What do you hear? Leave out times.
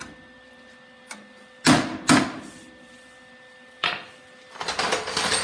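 Hammer blows on the sheet-steel inner wheel well panel of a VW Beetle, knocking it down where the rivets are not pulling it tight.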